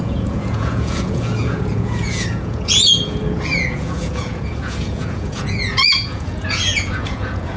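Rainbow lorikeets squawking: two loud, high screeches about three and six seconds in, over scattered chirps.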